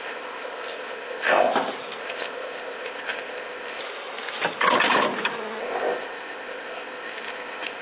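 Honeybee colony buzzing steadily and faintly. Two loud knocks break through it: a sharp one about one and a half seconds in and a longer, louder clatter around five seconds in.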